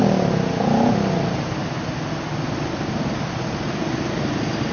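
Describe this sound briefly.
Vehicle engines running in a steady hum, from traffic stopped or crawling on the road.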